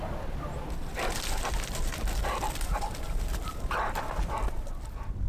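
A large dog vocalising in three short bursts, whining and barking.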